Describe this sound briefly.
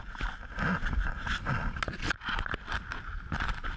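Snowboard sliding and scraping over packed, grooved snow, with rattling knocks and wind buffeting the camera microphone.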